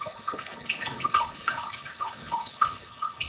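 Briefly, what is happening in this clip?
Tabletop ceramic cascade fountain: water trickling from glazed jug to jug into the bottom basin, a steady patter of small, irregular drips and splashes.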